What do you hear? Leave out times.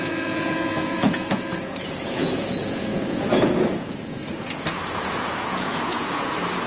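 Paris Métro train running, with a steady rumble and rattle.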